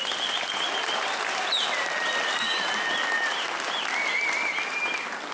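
Conference hall audience applauding, with several long high whistle-like tones over the clapping; it starts abruptly and eases off near the end.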